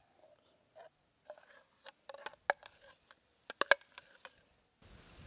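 A metal spoon scraping and tapping inside a clear blender jug, emptying thick homemade mayonnaise into a glass bowl: scattered clicks and knocks, bunched into two quick clusters partway through. Near the end a steady rushing noise takes over.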